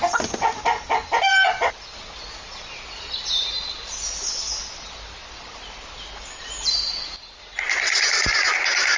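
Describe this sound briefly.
Helmeted guineafowl give a series of loud, harsh repeated calls.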